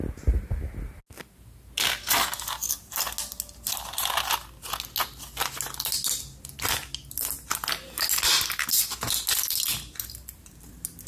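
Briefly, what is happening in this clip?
Plastic-and-foil pill blister pack crinkling and tearing in quick irregular crackles as tablets are pressed out through the foil.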